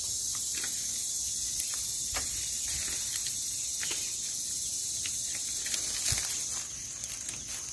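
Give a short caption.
Steady high-pitched insect buzz from the dry forest, with scattered small snaps and rustles of twigs and leaves as young wild phak wan shoots are picked and handled by hand.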